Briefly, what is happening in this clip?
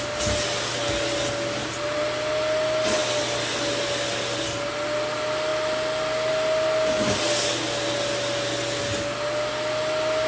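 Canister vacuum cleaner switched on with a click.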